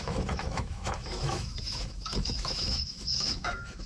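Hand handling noise against a car's fuel tank plumbing: a gloved hand rubbing and knocking on the rubber filler hose and lines, with scattered small clicks and knocks and a thin high rubbing sound through the middle.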